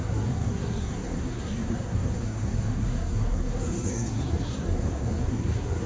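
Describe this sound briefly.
Insects buzzing and chirping steadily over a low hum.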